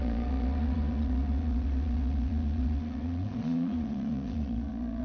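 Distorted electric guitars and bass holding a sustained, ringing drone. The deep bass note stops about three seconds in, then low notes slide up and down while a steady guitar tone rings on.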